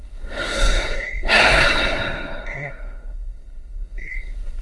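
A man draws a deep breath and lets it out in a long sigh, the loudest sound here. Under it a hospital patient monitor beeps steadily, one short beep about every second and a half.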